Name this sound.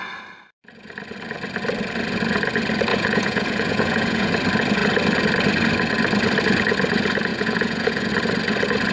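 gramophone motor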